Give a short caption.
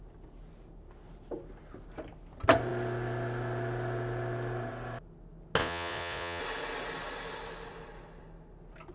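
Chamber vacuum sealer running a cycle on a bag of marinated short ribs: after a few light clicks.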